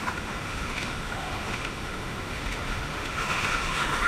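Steady low rush of wind and shallow water at the beach, with faint distant children's voices calling. A short high call, the loudest sound, comes near the end.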